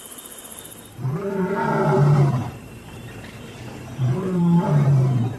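A lion roaring: two long, deep calls, the first starting about half a second in and the second about three and a half seconds in.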